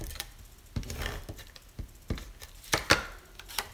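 Paper and cardstock being handled on a craft mat while adhesive is applied to the back of a patterned paper strip: a scatter of light taps and clicks with brief faint rustling.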